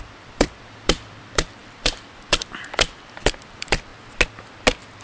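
Wooden mallet striking the spine of a Mora Bushcraft Black knife, batoning the blade down through a log round to split it: about eleven sharp knocks, evenly spaced at roughly two a second, stopping shortly before the end.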